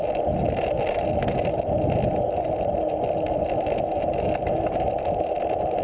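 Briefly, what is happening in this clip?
Mountain bike riding on a rough dirt trail: steady wind rush over a bike-mounted camera's microphone, with the uneven rumble and rattle of knobby tyres rolling over dirt and stones.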